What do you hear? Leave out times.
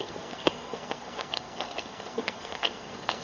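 Close-miked eating: crispy breaded chicken nuggets bitten and chewed, with irregular crunches and wet mouth clicks.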